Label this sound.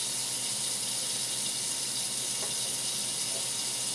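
water tap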